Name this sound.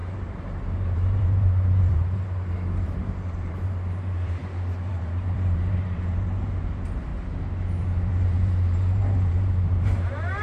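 motor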